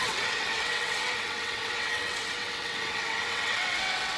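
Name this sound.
rotary polisher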